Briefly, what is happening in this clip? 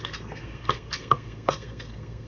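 Small clicks and taps of a Torx screwdriver and small metal parts being handled inside an opened Mac mini.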